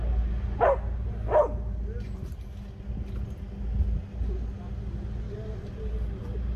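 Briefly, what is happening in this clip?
Steady low drone of diesel construction machinery running at the canal works, with three short dog barks.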